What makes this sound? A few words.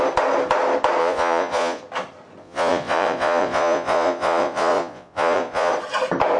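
hammer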